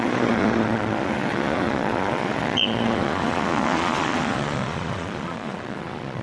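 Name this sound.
passing cars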